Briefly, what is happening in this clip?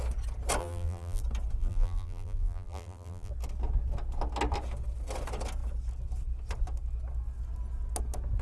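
Gloved hands handling PC power cables and plastic connectors, giving scattered clicks and rustles over a steady low hum.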